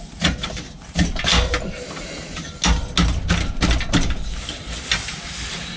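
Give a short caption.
Metal pannier rack parts being fitted onto a mountain bike's rear frame by hand: a series of irregular clicks and knocks with handling rustle.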